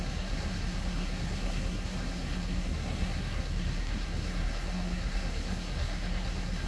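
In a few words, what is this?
car engine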